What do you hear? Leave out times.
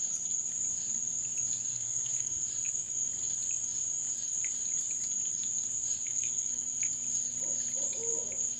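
Steady, high-pitched trilling of a cricket chorus over a low hum.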